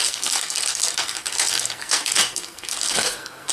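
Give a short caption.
Clear plastic wrapping crinkling as hands peel it off a packaged hammer head, in a run of irregular crackles.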